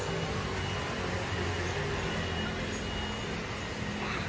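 City street traffic: a steady low engine rumble from passing vehicles.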